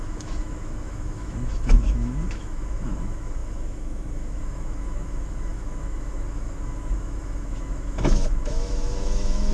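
Off-road 4x4's engine running at low revs, heard from inside the cab as a steady low rumble, with a few knocks and rattles from the vehicle, one about one and a half seconds in and a louder one near the end.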